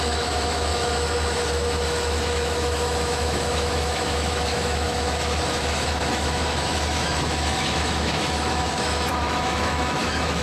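Southern Pacific diesel locomotives rolling past in dynamic braking, with a steady whine from the dynamic brake blowers over the rumble of the train. About halfway through, one of the whining tones fades as the units go by and the freight cars follow.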